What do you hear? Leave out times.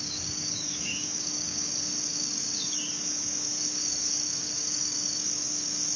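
Open marsh ambience: a steady high insect drone.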